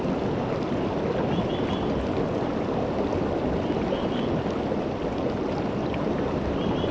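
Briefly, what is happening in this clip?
Shallow rocky creek flowing over stones: a steady, even rush of water.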